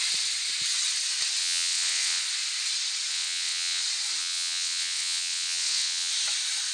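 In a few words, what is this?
frying food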